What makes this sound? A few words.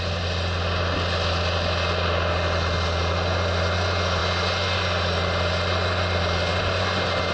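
tractor engine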